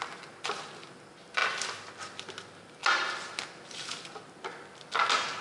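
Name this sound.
plastic sheet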